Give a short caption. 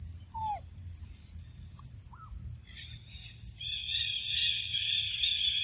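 Forest ambience of buzzing insects.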